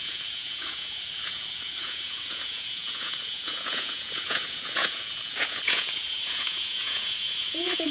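Steady high-pitched insect drone of forest ambience, with short rustling crunches about every half second, louder between about three and a half and five and a half seconds in.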